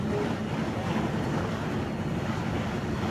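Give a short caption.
Steady wind and water noise on board a boat under way.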